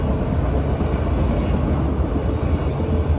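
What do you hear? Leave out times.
Autorack freight cars of a CSX train rolling past: a steady loud rumble of steel wheels on the rails.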